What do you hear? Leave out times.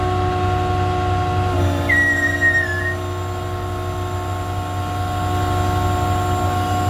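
Hydraulic pump on a crane-body service truck whining steadily as the rear outrigger is swung in and stowed, its pitch shifting a few times as the control levers are worked.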